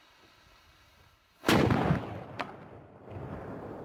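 Firecracker exploding with a single very loud bang about one and a half seconds in, destroying the red container it is taped to; the bang dies away over about a second. A second, smaller sharp crack follows about a second later.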